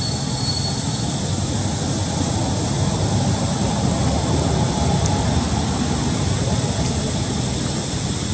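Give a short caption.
Steady outdoor background noise: a low rumble with a constant thin high whine above it, and no distinct calls or knocks.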